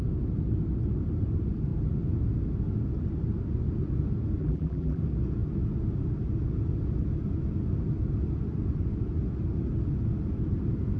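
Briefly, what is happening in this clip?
Steady, even cabin rumble inside a Boeing 787-9 climbing out after takeoff: engine and airflow noise heard from a window seat, with no changes or distinct events.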